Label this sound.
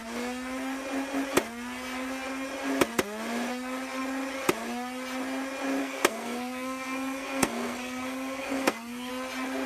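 toy blaster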